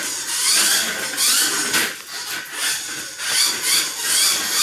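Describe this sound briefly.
Kyosho Mini-Z electric RC car driving laps: its small electric motor whines, rising and falling in pitch as the throttle is worked, with frequent clicks and taps throughout.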